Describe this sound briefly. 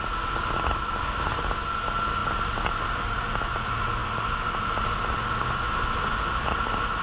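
Motorbike running at steady road speed, engine and road noise mixed with wind buffeting on the microphone, with a constant high-pitched whine over it.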